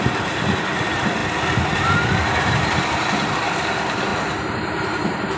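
Open-air ambience: wind buffeting the microphone as a rough, uneven rumble over a steady hiss, with one short rising bird chirp about one and a half seconds in.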